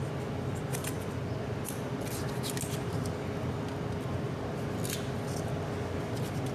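Enamelled copper winding wire clicking and rustling as a coil is pushed by hand into the insulated slots of a gate-motor stator: a few sharp, irregular clicks over a steady low background hum.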